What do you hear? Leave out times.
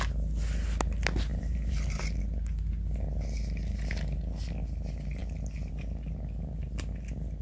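Kitten purring steadily, close to the microphone, with scattered crisp clicks of dry kibble being crunched.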